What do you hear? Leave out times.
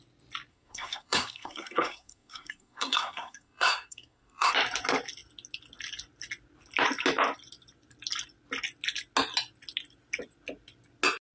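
A metal spoon mixing a wet tuna, crab stick and mayonnaise filling in a ceramic bowl: irregular squelches, scrapes and clinks of the spoon against the bowl.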